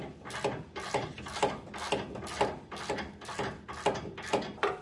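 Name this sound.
ratchet wrench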